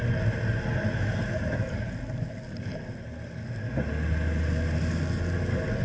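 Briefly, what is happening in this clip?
A 2015 Jeep Wrangler JKU Rubicon, with its 3.6-litre V6, running down a steep sand dune, heard from under the vehicle: a steady low engine drone with the tyres churning through loose sand.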